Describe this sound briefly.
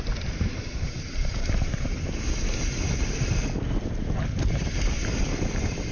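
Mountain bike riding down dirt singletrack: wind buffeting the microphone over the rumble of knobby tyres on dirt, with the bike rattling and a few sharp knocks from bumps.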